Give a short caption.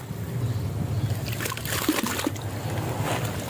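Hands crumbling and kneading a block of pressed sand in a basin of water: water sloshing and splashing continuously, with irregular small crackles as the wet sand breaks apart.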